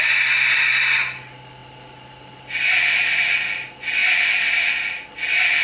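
An H0 model BR 147 electric locomotive's on-board sound decoder playing compressed-air hiss effects through its small speaker while the model stands still. One long hiss fades out about one and a half seconds in, then three shorter hisses follow one after another, over a faint steady hum.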